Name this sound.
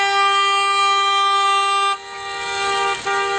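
car horn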